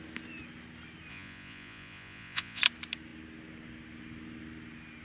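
A few sharp mechanical clicks in quick succession about two and a half to three seconds in, over a steady low hum.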